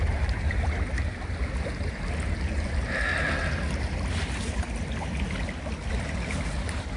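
Runoff-swollen creek flowing, faint and steady, with a low rumble underneath.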